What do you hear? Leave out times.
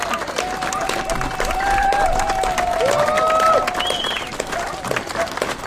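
A small outdoor crowd clapping and cheering, with voices calling out in long shouts over the clapping.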